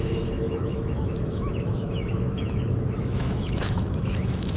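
Wind rumbling on the microphone over open water, with faint bird chirps. Near the end a phone's ringing tone starts loud and steady through the handset's speaker as a call goes through.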